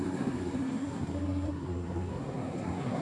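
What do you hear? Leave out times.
TransPennine Express Class 185 diesel multiple unit running along the platform.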